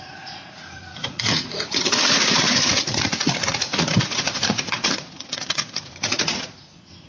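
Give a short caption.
Rapid clattering and flapping of a zebra dove scrambling in its wire cage.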